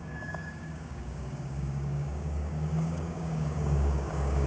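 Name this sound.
vehicle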